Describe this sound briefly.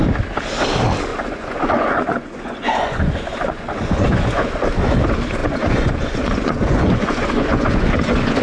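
Electric mountain bike descending a rocky trail: wind rushing over the camera microphone, tyres rolling over dirt and stones, and frequent knocks and rattles from the bike as it hits rocks and roots.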